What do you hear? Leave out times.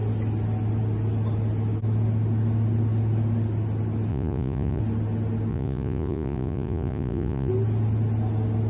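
Inside a moving Scania K230UB bus: a loud, steady, low hum from its unusually loud radiator fan, over the five-cylinder diesel engine, swelling a few times with short squeals on top.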